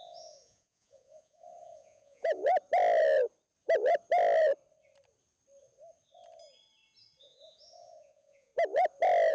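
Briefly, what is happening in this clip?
Spotted dove (tekukur) lure call: a recorded dove cooing in loud, distorted pairs of coos, with softer coos between them. Faint chirps of other small birds can also be heard.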